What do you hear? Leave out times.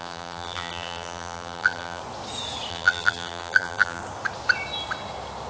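Wild hen turkey clucking, with short sharp notes scattered irregularly and several coming in quick runs, over songbirds singing in the woods.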